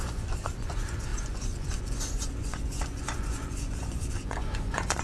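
Small faint scrapes and clicks of a Trangia gas burner's hose fitting being threaded onto a screw-on LP gas canister, over a low steady background rumble.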